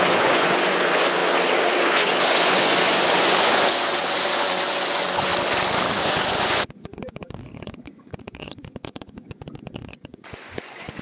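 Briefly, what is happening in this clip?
Wind buffeting the microphone over surf and water rushing across a coral reef edge.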